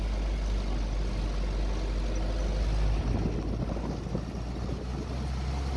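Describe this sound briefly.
Minibus engine and road noise heard from inside the cabin, a steady low drone.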